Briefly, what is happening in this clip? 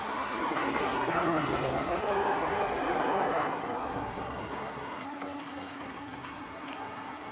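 Outdoor road-traffic noise.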